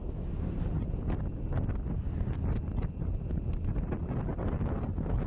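Wind rushing over the phone's microphone on a moving motorcycle: a steady, loud, mostly low-pitched noise that flutters constantly.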